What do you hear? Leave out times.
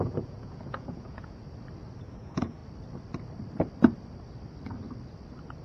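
A handful of sharp knocks and lighter ticks at uneven intervals.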